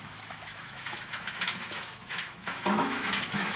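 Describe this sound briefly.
Live crayfish tipped from a galvanized metal washtub into a stainless steel pot: a splash of water pouring, and a scrabbling clatter of shells and clicks on the metal.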